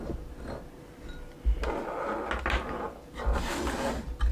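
Handling sounds from an electric scent lamp and its packaging: scattered knocks and clicks with some rustling, the sharpest click about two and a half seconds in.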